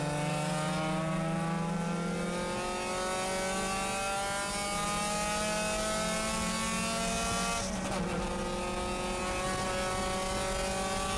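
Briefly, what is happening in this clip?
Mazda Miata race car's four-cylinder engine at full throttle, heard from inside the stripped cabin.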